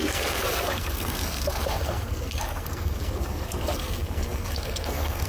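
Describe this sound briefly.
Sea water washing and splashing against shore rocks in irregular surges, with a steady low rumble underneath.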